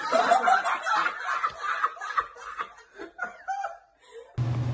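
A man laughing in bursts for about four and a half seconds. Near the end the laughter gives way abruptly to a steady low hum.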